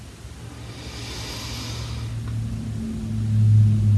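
A faint deep breath drawn in through the nose about a second in, then a low steady hum that slowly grows louder.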